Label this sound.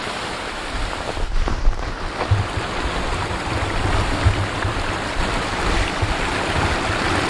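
stream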